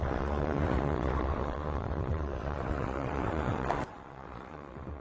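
Wind blowing hard across the microphone over small waves breaking on the shore, a heavy low rush. About three and a half seconds in it cuts off abruptly to quieter surf, with a few sharp clicks near the end.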